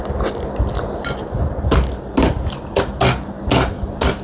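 A hand repeatedly slapping a cloth-covered tabletop in delight, starting about a second in, with about eight slaps at roughly two a second.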